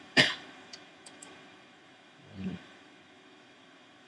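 A man clears his throat with a short cough about half a second in, the loudest sound here, followed by a few faint clicks and a brief low hum of the voice near the middle.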